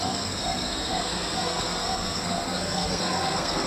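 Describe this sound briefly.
A steady chorus of insects trilling with a fast, even pulse.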